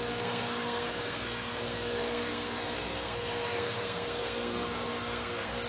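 LogRipper-200 one-pass sawmill running, its circular saw blades spinning as a log is fed through on the chain conveyor to be ripped into boards. A loud, steady machine whine with a constant pitch throughout.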